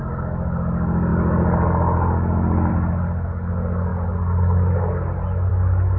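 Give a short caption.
Supermarine Spitfire's piston aero engine droning as the aircraft flies past.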